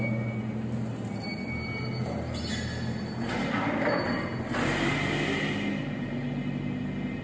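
A can-palletizing line running in automatic: a steady machine hum with thin squealing tones. From about two and a half seconds in, a louder stretch of noise comes as a forklift works at the roller conveyor.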